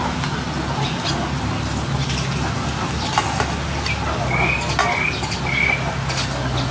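Light clicks and scraping of a steel tray against a steel bowl as grated coconut is pushed off it by hand, with one sharper clink about four and a half seconds in, over a low steady hum. A bird chirps three short times in the second half.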